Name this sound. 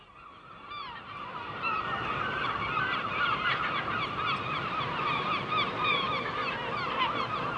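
bird flock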